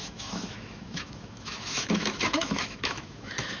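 Cardstock rustling and scraping under the fingers as a glued seam on a folded paper bag is rubbed together and the bag is handled, in short irregular strokes. A few faint, brief voice sounds about halfway through.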